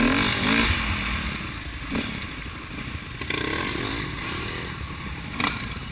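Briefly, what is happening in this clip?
Enduro dirt bike engines running, heard from a camera mounted on a moving bike.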